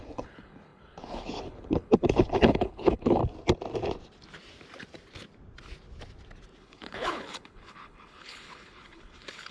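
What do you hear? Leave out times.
Zips being pulled open and closed, with rustling and scraping as camping kit is handled and unpacked from a bag, in irregular bursts.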